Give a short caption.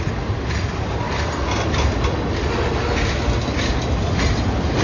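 Freight cars of a manifest train rolling past close by: a steady low rumble of steel wheels on rail, with irregular clicks and clanks of wheels over rail joints.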